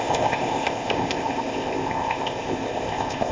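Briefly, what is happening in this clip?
Scuba diving underwater: a steady, muffled rush of water and regulator bubbles, dull and bass-heavy, with scattered small clicks and pops.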